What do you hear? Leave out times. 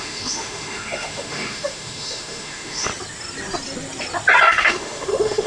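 Chickens clucking.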